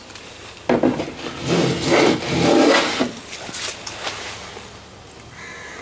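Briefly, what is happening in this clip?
Hand plane shaving the top edge of a wooden boat plank, cutting the bevel for the clinker lap.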